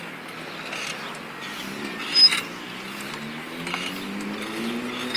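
Playground swing's metal chains and hangers clinking with a short squeak once per swing, about every three seconds. Under it a low hum rises in pitch through the second half.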